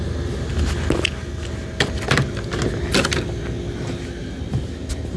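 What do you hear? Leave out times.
Hands handling packaged candy and cardboard display boxes on a shelf: scattered clicks and knocks.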